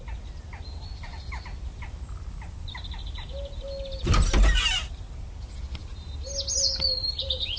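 Birds chirping faintly, with a short scraping burst about halfway through as a blue metal door is opened.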